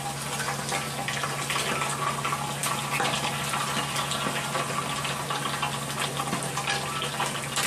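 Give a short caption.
Okoy, a shredded squash and cabbage fritter, deep-frying in hot oil: a steady sizzle with frequent sharp crackles and pops.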